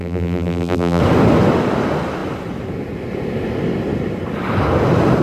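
Small waves breaking on a sandy beach: the surf swells and crashes about a second in, washes back, and breaks again near the end.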